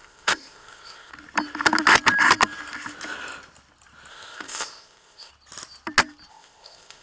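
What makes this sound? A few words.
airsoft rifle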